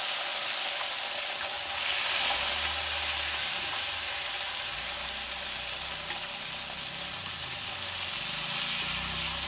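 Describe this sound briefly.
Small fish frying in hot oil in an iron wok: a loud, steady sizzle that swells a few times.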